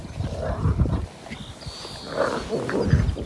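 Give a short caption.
Border collie puppies making small whines and grunts.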